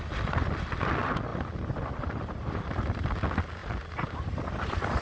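Wind buffeting a phone microphone on a moving two-wheeler: a continuous rumbling rush of wind and road noise.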